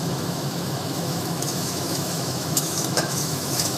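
Onion-and-spice masala, just wetted with water, sizzling and bubbling in a metal kadai over a steady low hum. From about halfway through, a metal spatula scrapes and clicks against the pan a few times as the masala is stirred.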